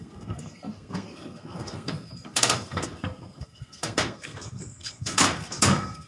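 Footsteps on the deck of a suspension footbridge: a run of uneven knocks and rattles, some sharper and louder than others.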